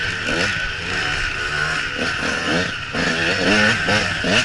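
Dirt bike engine revving up and down over and over as the rider works the throttle along a wooded trail, with a short knock near the end.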